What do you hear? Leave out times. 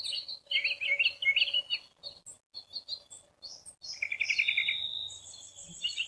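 Small birds chirping and calling on and off: quick runs of notes mixed with short, higher peeps, with a couple of brief pauses.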